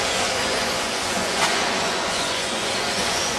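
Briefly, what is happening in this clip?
Electric 2WD RC buggies racing: a dense, steady racket of motors whining up and down in pitch and tyres on the track surface.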